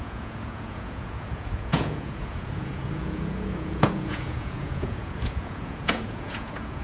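Three sharp knocks about two seconds apart, with fainter clicks between, over a low rumble: the steel frame and packing of a motorcycle shipping crate being handled as the crate is taken apart.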